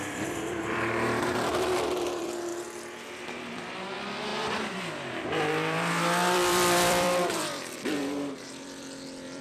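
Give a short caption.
Porsche 911-based race cars, including 935s, passing one after another. Their flat-six engines rise in pitch under acceleration and fall as each car goes by, swelling and fading several times over.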